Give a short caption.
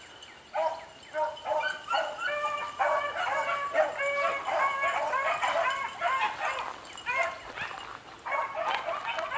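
A pack of beagles baying in chorus as they run a rabbit's scent trail: many overlapping short, high-pitched barks.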